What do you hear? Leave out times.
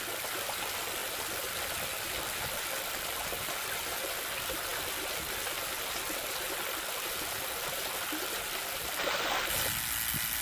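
Small brushed DC motor running steadily, working a toy hand pump's handle through a crank arm, with pumped water running into a plastic tank.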